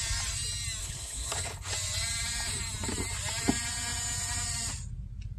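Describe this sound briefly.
Small electric motors and gearboxes of a Huina 1554 radio-controlled toy bulldozer whining in repeated short runs, the pitch rising and falling as the tracks and blade are driven from the remote, with brief pauses between runs.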